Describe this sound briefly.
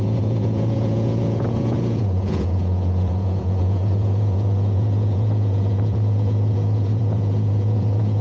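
Benelli TRK 502 X's parallel-twin engine running while riding.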